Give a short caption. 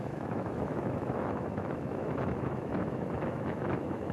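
Wind buffeting the microphone of a camera on a moving vehicle, over a steady low hum of engine and road noise.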